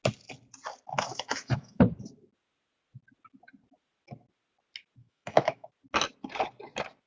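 A cardboard trading-card hobby box being handled and unwrapped by hand: crackling and clicking of its plastic wrap and cardboard in two bursts, one at the start and another from about two thirds of the way through, with a quieter gap of faint ticks between.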